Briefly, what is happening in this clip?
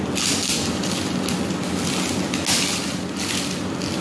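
Plastic wrap and seals being pulled and cut off a cardboard smartphone box.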